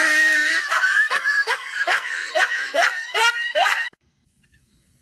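A person laughing in a fast run of about ten 'ha' bursts, which stops abruptly about four seconds in.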